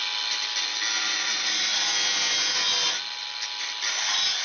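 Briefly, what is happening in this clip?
An 18V cordless angle grinder with a cutting disc runs with a steady whine while cutting rusty sheet-steel sill, loudest in three surges.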